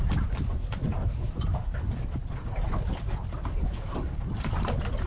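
Wind rumbling on the microphone on a small boat at sea, with scattered short knocks throughout.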